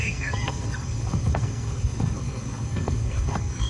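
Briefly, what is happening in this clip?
Amazon rainforest ambience: a steady high-pitched insect drone under scattered bird calls, including short rising chirped phrases repeated several times and fowl-like calls.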